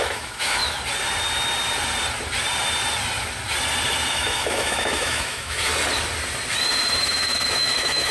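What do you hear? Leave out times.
Cordless drill spinning a spray paint can mounted on a bolt in its chuck.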